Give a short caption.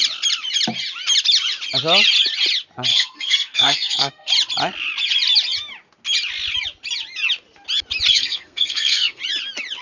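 A flock of Indian ringneck parakeets squawking and chattering nonstop, many shrill calls overlapping.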